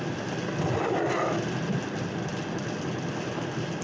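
Steady hiss from an open live-stream microphone line, with a brief louder burst of noise about a second in.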